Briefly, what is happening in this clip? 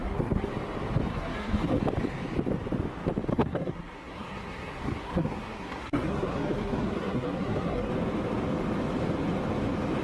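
Car driving along a road, heard from inside the moving car: steady road and wind noise.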